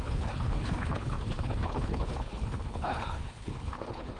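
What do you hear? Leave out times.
Mountain bike descending a rocky dirt singletrack: wind buffeting the camera microphone over the rumble of tyres rolling on dirt and loose rock, with the bike's frequent small clicks and rattles.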